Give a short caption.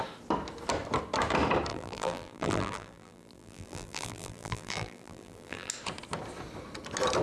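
A metal bar clamp being fitted and tightened across loose wooden boards: irregular clicks and clatter from the clamp, with knocks of wood against wood throughout.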